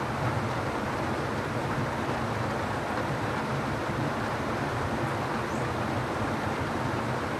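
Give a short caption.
Steady rain: an even, unbroken hiss with no distinct drops or pauses.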